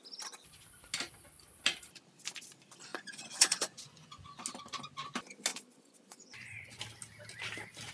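Irregular metallic clicks and knocks as a spanner works the rusty rear axle nut of an old mountain bike and the wheel and frame are handled.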